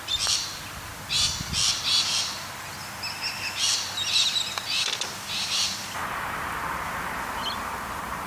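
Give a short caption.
Birds calling over and over.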